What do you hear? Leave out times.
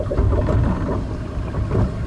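Wind buffeting the microphone, with irregular surges of rushing, splashing water.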